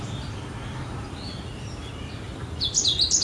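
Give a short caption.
Cinereous tit (gelatik batu) singing.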